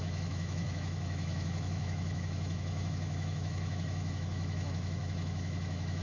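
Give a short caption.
1950 Ford F-1 pickup's engine idling steadily.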